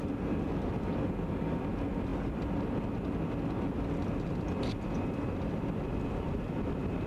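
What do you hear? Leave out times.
Airbus A320 jet engines heard from inside the cabin over the wing during the takeoff roll on a wet runway: a loud, steady rush of engine and rolling noise.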